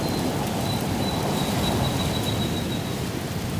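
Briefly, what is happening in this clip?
Strong wind gusting through rainforest and grass-tree foliage.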